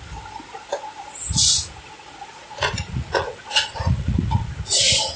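Light clicks and handling rustles as wires and crimped spade connectors are pushed onto the terminals of a mixer grinder's rotary speed-regulator switch, with a couple of short hissing rustles.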